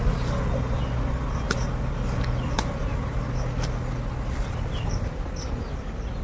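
Honeybees buzzing faintly around an opened hive, with a couple of light clicks and faint bird chirps.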